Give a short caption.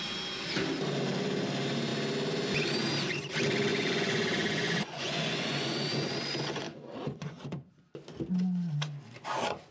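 Compact power drill boring a hole through a fiberglass cabinet wall.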